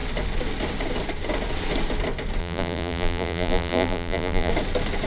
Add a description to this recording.
We experienced a stormy night during our (katrinem and I) stay on the now uninhabited island of Ursholmen. The strong wind hurls the raindrops against the window of the cabin.